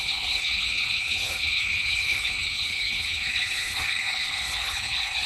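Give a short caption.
Night chorus of frogs and insects calling steadily, several overlapping continuous high and mid-pitched trills with no break.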